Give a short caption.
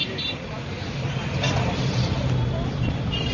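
Busy city street traffic.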